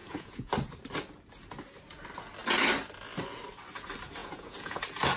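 A small cardboard box being handled and opened: scattered light taps and scrapes of cardboard, a short rustle about two and a half seconds in, and one sharp knock near the end.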